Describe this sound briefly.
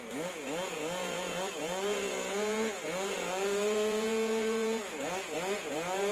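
Two-stroke chainsaw cutting wood.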